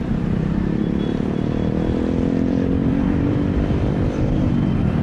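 Turbofan engines of a wide-body twin-jet airliner on final approach, making a steady drone with a low rumble. A cluster of engine tones slides down in pitch about four and a half seconds in as the jet nears.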